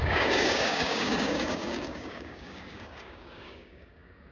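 Airshow pyrotechnic explosion: a sudden loud boom that rumbles and fades away over about three and a half seconds.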